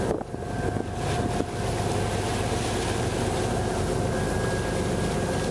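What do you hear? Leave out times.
Boat engines running steadily underway, a constant drone with a whine held on top, and wind buffeting the microphone.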